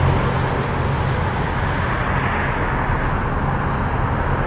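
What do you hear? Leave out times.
Road traffic at a street intersection, cars passing one after another with swells of tyre and engine noise.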